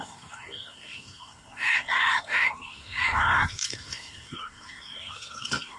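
Crow cawing outdoors: three quick caws about one and a half seconds in, then one longer caw a second later. Two sharp clicks follow, the second near the end.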